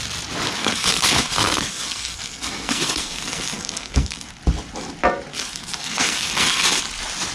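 Plastic bubble wrap and foam packing peanuts rustling and crinkling in irregular handfuls as the packing is pulled out of a cardboard box around coilover shocks.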